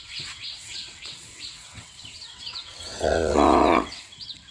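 Cattle mooing once, a single call of just under a second about three seconds in, while small birds chirp in the background.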